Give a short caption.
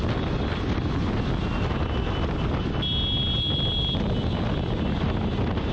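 Wind rushing over a motorcycle-mounted microphone at riding speed, mixed with the steady drone of motorcycle engines in a large group ride.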